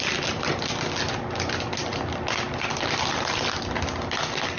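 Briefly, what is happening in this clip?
Thin clear plastic bag crinkling and crackling continuously as hands grip and turn the speaker wrapped inside it, a dense run of irregular small crackles.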